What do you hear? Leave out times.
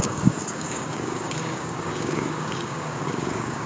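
Cat purring faintly and steadily.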